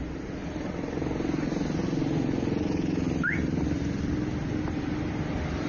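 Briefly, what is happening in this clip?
Street traffic.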